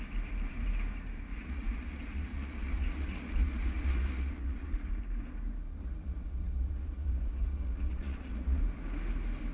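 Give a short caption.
Toyota Land Cruiser driving over sand dunes: engine and drivetrain running under load with heavy wind rumble on the microphone.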